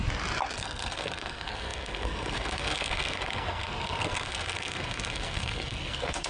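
A group of marbles rolling together down a plastic Hot Wheels track, a continuous rattle that swells midway. Near the end come a few sharp clicks as marbles knock against each other and the track.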